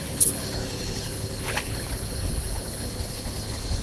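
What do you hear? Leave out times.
Water splashing and trickling in short, irregular bursts, over a steady high-pitched insect buzz.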